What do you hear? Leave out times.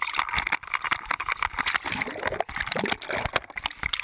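Choppy waves and a swimmer's splashing washing over an action camera held at the water's surface on a pole.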